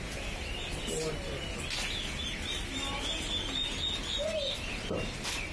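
A brood of young chicks peeping continuously in high, thin calls, with a few sharp ticks and one louder peep near the end.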